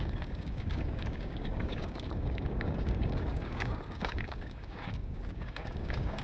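Mountain bike rattling down a rocky trail: a steady low rumble from the tyres rolling over dirt and stones, broken by many sharp knocks and clatters as the wheels hit rocks.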